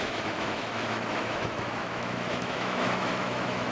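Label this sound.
personal watercraft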